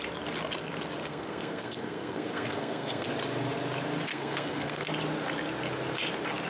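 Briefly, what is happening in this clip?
A person chewing a mouthful of egg salad and avocado sandwich: scattered small wet mouth clicks and the crunch of chopped onion, over a faint steady hum.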